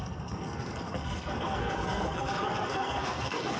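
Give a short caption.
Electric motor and gear drivetrain of an Axial SCX10 Pro RC rock crawler whining under load as it climbs a boulder face.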